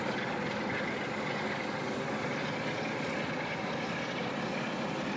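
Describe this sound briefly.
Class 47 diesel locomotive's Sulzer twelve-cylinder engine running as the locomotive moves through, a steady heavy drone.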